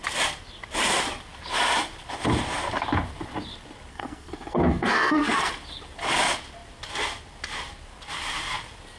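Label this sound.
brush on wood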